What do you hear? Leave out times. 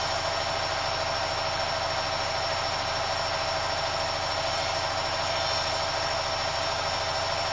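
Hoover CA232 front-loading washing machine in its final spin, the drum turning at a steady speed with a steady high-pitched motor whine over the running noise.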